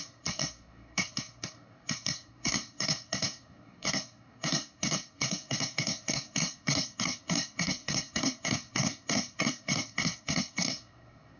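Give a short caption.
A wooden drumstick drummed on a tabletop.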